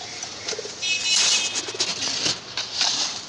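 Domestic pigeons cooing in a wire cage, low murmured coos, with a few short rustling noises in between.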